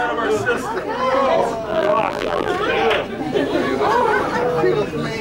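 Crowd chatter: several people talking at once in a room, with no one voice standing out.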